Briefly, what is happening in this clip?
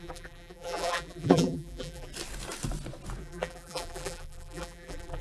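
Plastic shrink wrap being torn and pulled off a cardboard trading-card hobby box, and the box top opened: tearing, crinkling and rubbing in scattered bursts.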